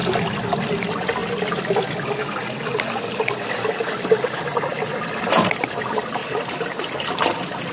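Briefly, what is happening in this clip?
Water trickling steadily, as a small forest stream flows.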